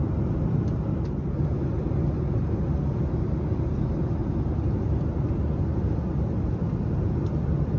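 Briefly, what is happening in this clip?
Steady cabin noise of a Boeing 737-800 in flight: an even, low rushing of airflow and its CFM56-7B engines that does not change.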